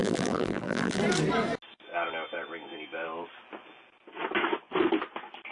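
Loud crinkling and crackling of a plastic snack wrapper being handled, which cuts off abruptly about one and a half seconds in. A voice follows, then a few short loud bursts near the end.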